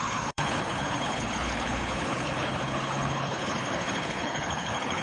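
Busy road traffic with a bus running close by. From about two and a half seconds in, a pedestrian crossing signal ticks rapidly and evenly on the green man.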